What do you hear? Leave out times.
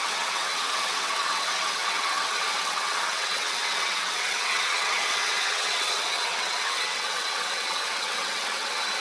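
Handheld hair dryer running steadily, an even rush of blown air with a faint high whine in it.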